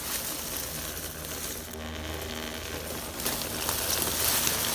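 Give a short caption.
Dry fallen leaves rustling and crackling under the tyres of an electric RC crawler truck (HB ZP1001, a TRX-4 clone) as it drives through them. A pitched whine.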